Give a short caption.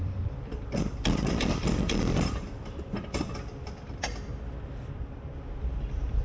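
Galvanized steel calf-pen gates being handled and swung open.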